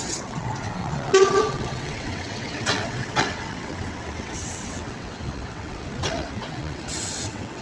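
City street traffic, with a red double-decker bus pulling away close by and other vehicles passing. About a second in there is a short, loud, toot-like tone.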